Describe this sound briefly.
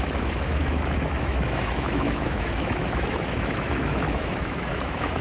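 Chunks of meat deep-frying in hot oil in a very large cooking pot: a steady sizzle with fine crackling, with a low rumble underneath.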